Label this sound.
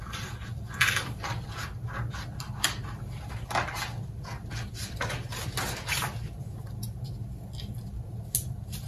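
scissors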